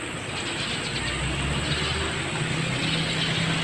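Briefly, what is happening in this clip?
Steady rushing traffic noise from a motor vehicle.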